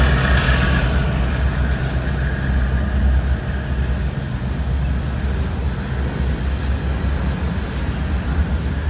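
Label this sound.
freight train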